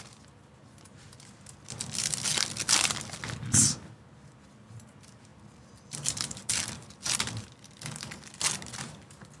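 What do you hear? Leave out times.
Foil wrapper of a Topps Chrome baseball card pack crinkling and tearing as it is opened.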